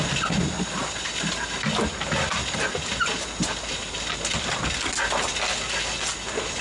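Jindo dog giving a few short, faint whines, among scattered light clicks and taps.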